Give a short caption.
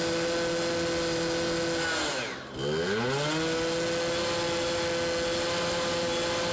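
Puch moped's two-stroke engine.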